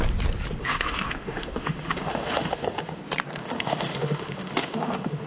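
Close-up scraping, rubbing and small clicks as a tree climber's gloved hands, rope and gear work against rough walnut bark, with a low rumble of wind on the microphone that fades just after the start.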